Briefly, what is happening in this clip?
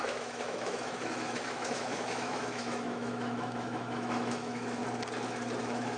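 Electric commercial vegetable cutter running with a steady motor hum while carrots are pushed down the feed chute onto a 2 mm slicing disc, with a continuous crunching and snapping as the blade cuts through them.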